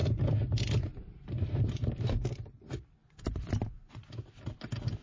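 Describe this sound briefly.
Ratchet wrench with a 17 mm socket working a car seat-rail bolt loose: irregular ratcheting clicks and metal-on-metal knocks.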